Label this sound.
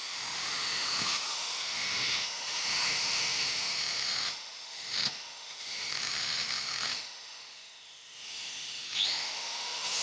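electric drill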